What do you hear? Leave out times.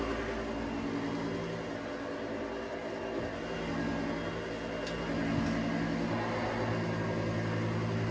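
Hoover Junior Exclusive U1206 upright vacuum cleaner running as it is pushed across carpet: a steady motor hum over the rush of air, its tone shifting a little as it moves.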